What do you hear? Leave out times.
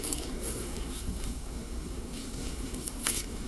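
Butter slime being squeezed and stretched between the hands, giving faint, irregular sticky clicks and pops.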